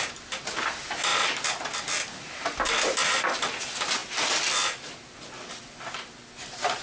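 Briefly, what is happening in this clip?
Sheets of paper rustling and pages being turned and shuffled, a quick run of crisp handling noises.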